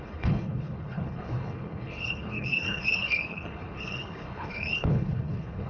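Two distant aerial firework shells bursting, each a sharp boom, one about half a second in and the other about five seconds in, over a steady low rumble of city background noise.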